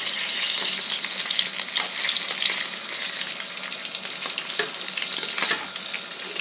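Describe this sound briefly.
Strips of dried snake meat frying in oil in a pan, sizzling, with sharp clicks of metal tongs against the pan as the pieces are turned.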